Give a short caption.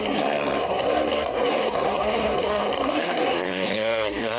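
125 cc two-stroke motocross bike engine revving hard as it is ridden, heard from on board. Its pitch climbs and drops again and again with the throttle and gear changes.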